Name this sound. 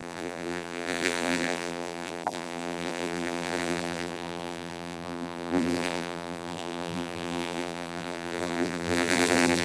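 sea waves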